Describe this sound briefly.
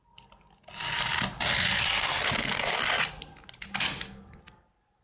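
Yellow padded mailer envelope being cut and torn open by hand, in bursts of paper tearing and crinkling with short pauses between.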